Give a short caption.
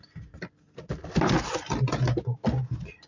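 Cardboard cat-food box being handled and shifted on a countertop: irregular knocks and clicks.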